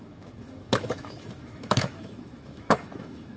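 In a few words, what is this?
knock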